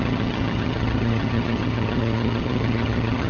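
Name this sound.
van engine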